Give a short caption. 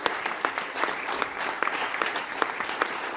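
Audience applause.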